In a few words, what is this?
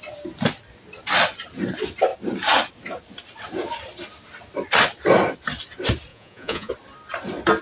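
shovel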